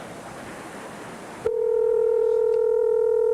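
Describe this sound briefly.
Telephone ringback tone heard over the studio phone line while the dialled number rings unanswered.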